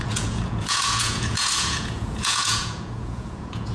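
Yellow toy gun fired at close range: four sharp bursts, the first about a second in and the last at about two and a half seconds, each trailing off in a short hiss.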